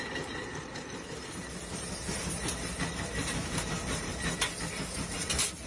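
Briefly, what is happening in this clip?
Steam traction engine running, heard from its footplate: a steady rhythmic mechanical chugging and clatter.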